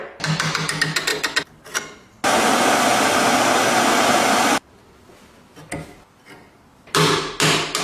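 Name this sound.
hammer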